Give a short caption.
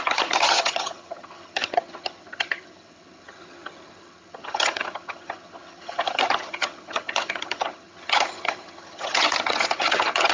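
Clear plastic poly bag crinkling as it is handled, in five long bursts of rustling with short quiet gaps between them.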